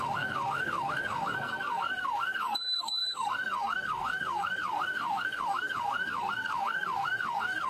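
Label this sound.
police siren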